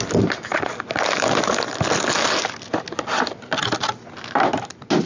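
Clear plastic shrink wrap being torn and crumpled off a trading card box, a dense crinkling from about one to three seconds in with scattered crackles either side.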